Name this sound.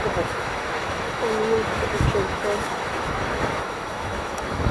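ambience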